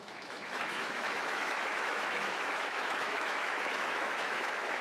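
Large audience applauding, swelling about a second in and then holding steady.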